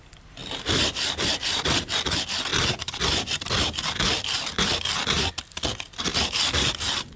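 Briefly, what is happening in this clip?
Ice scraper scraping a crust of freezing-rain ice off a car's side window and roof in rapid repeated strokes, with a few short pauses. The ice is not frozen very hard.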